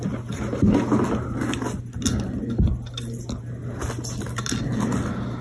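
Plastic LEGO pieces clicking and rattling as they are handled and sorted, with two dull thumps, the first about half a second in and the second about two and a half seconds in.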